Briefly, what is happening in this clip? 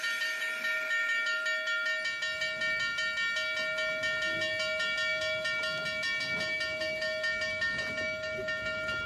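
Durango & Silverton K-36 steam locomotive No. 486 pulling its train away.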